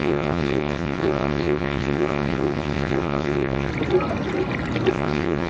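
GE dishwasher running mid-cycle: water spraying and splashing inside the tub, with a low pulse about twice a second.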